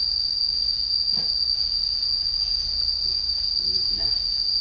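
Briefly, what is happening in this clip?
Insects shrilling in one steady, unbroken high-pitched tone.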